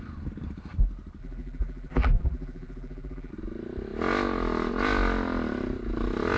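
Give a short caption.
Dirt bike engines revving in uneven bursts as the bikes are worked through mud and ruts. Sharp knocks and clatter punctuate the revving.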